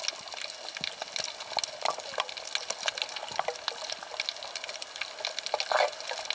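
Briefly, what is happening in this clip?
Water sounds as heard underwater.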